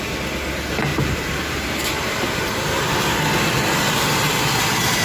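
Lexus LS430's V8 engine idling steadily with the A/C switched on but its compressor not engaging; the idle grows louder toward the end as the engine bay is approached. A single thump about a second in.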